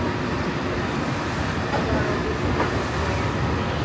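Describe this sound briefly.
Walt Disney World monorail train running along its beam, heard from inside the cabin: a steady rumble and hum of the moving train.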